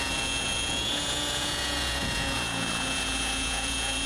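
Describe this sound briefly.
Align T-Rex 700 radio-controlled helicopter in flight, heard from its onboard camera: a steady high whine from the drive and rotor.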